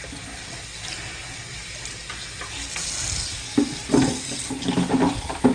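Water from a bathroom sink faucet running and splashing into the sink as the plastic parts of a carpet cleaner's dirty-water tank are rinsed under it. It runs steadily at first and turns uneven and splashier from about three and a half seconds in.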